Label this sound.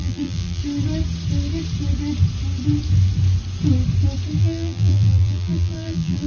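sautéing food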